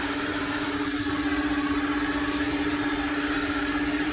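Coin-operated car wash vacuum running, its wide plastic nozzle drawn over a carpet floor mat: a steady rush of suction with a constant low hum.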